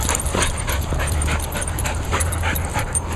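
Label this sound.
dog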